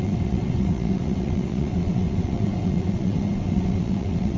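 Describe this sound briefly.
Boeing 777-300ER's GE90 turbofan engines running at taxi power, heard inside the cabin beside the wing: a steady low drone with a faint high whine, unchanging throughout.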